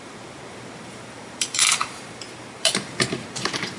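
A few sharp plastic clicks a little under two seconds in, then a run of lighter clicks and taps: a plastic cement bottle being recapped and set back into its plastic bottle holder.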